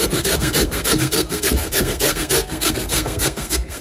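Sweet potato being rasped by hand on a stainless steel box grater, in quick, even scraping strokes of about four or five a second. The strokes grow a little softer toward the end.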